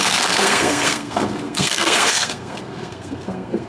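Trading cards and their packaging rustling and crinkling as they are handled, in two bursts, the first over about the first second and the second around two seconds in.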